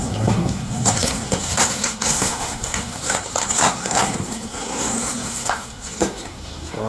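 A cardboard shipping box being pulled and torn open by hand: an irregular run of crackling, ripping and rustling of cardboard. A short vocal sound comes near the end.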